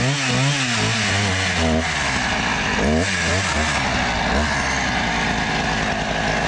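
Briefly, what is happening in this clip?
Two-stroke chainsaw cutting through wood, its engine speed swinging up and down repeatedly as it loads and unloads in the cut.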